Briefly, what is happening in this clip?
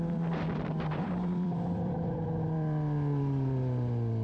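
Suzuki GSX-R600's inline-four engine running under way.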